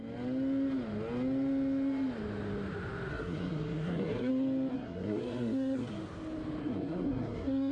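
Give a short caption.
Snowmobile engine running at trail speed.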